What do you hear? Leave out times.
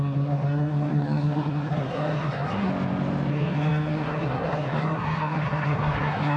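Nissan S15 Silvia's four-cylinder engine driven hard on a race circuit, its pitch climbing and dropping back as it revs and eases off, with the tyres squealing through corners several times.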